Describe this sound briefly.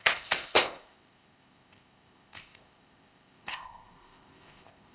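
Metal parts of a lightsaber chassis being handled and taken apart.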